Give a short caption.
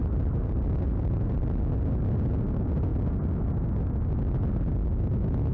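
Heavy wind noise on a camera mounted on a Yamaha R15S sportbike riding at speed, mixed with the bike's engine running.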